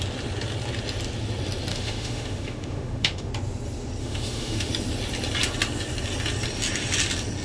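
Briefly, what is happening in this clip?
N scale model diesel locomotive running on the track, with a steady low hum and scattered light clicks and rattles as it rolls over the rails.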